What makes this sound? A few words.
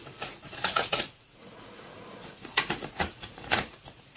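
plastic toys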